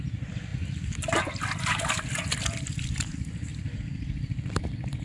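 A caught carp splashing in a metal pot of water, a cluster of splashes for about two seconds beginning just over a second in, then a few small isolated splashes and drips.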